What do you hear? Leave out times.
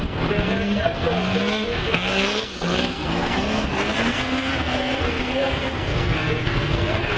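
A pack of speedway saloon cars racing on a dirt oval, several engines revving up and down together as they go through the bend, loud and continuous.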